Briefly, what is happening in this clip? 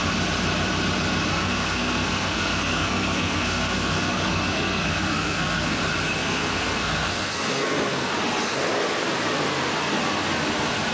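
Chevrolet 350 small-block V8 in a 1963 Chevy C-10 chassis running steadily on its headers and temporary exhaust, freshly started after sitting about four months.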